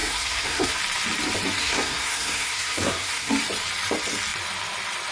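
Onions, tomatoes, grated coconut and whole spices sizzling in oil in a heavy black kadai while a spatula stirs them, with short scrapes and knocks of the spatula against the pan every second or so. This is the masala being sautéed before it is ground.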